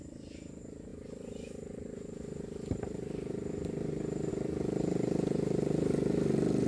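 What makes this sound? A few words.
engine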